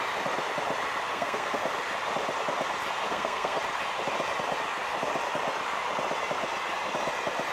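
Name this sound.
train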